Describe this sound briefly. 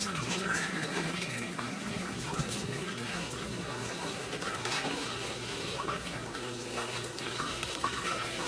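Water dripping and trickling in a small glass tank, irregular light drips and splashes over a steady low hum.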